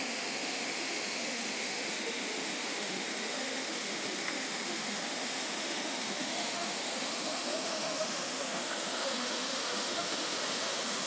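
Steady rushing hiss of water from the river and small waterfall in the rocky gorge below.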